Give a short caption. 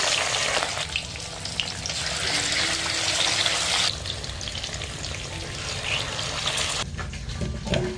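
Rohu fish steaks sizzling as they fry in hot mustard oil in a kadhai, turned with a spoon.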